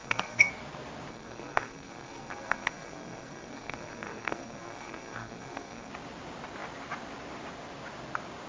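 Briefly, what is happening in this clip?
Scattered small clicks and crackles of folded paper as hands handle and turn a paper kusudama ball, over a steady hiss.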